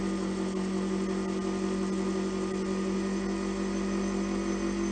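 Lathe running with a steady hum as a hand-held turning tool cuts down a spinning Delrin (acetal plastic) blank, peeling off plastic shavings.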